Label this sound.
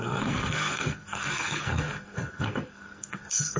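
plastic container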